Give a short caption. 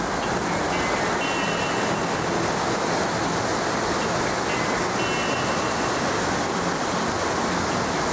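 Fast mountain river rushing over rocks: a steady, loud rush of white water.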